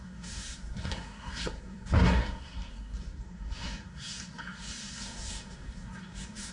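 Short scraping and wiping sounds from cleaning the seal groove of a TH350 transmission front pump by hand, with one loud knock on the workbench about two seconds in.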